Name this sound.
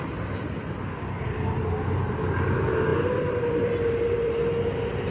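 bus engine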